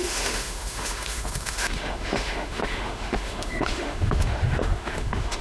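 Footsteps of someone walking over snow and pavement, a few uneven steps a second, over a low wind rumble on the microphone.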